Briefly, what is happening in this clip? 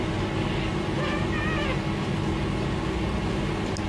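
A steady machine hum made of several even low tones, holding level throughout.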